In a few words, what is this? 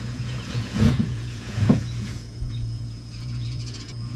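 refrigerator compressor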